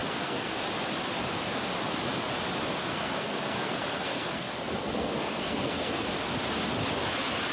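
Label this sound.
rain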